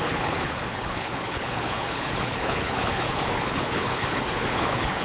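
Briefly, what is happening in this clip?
Triumph Bonneville T120 parallel-twin engine running on the move under heavy wind rush over the microphone.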